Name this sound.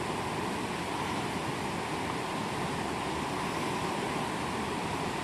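river rapids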